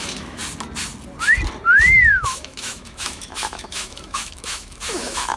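An Amazon parrot whistling: a short rising note, then a louder whistle that rises and falls, over the repeated short hisses of a trigger spray bottle misting it with water.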